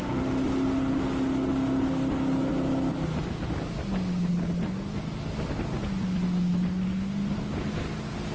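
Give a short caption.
Jet boat engine running under way, its pitch dipping and coming back up several times as the throttle is eased and reopened through the rapids. Wind buffets the microphone throughout.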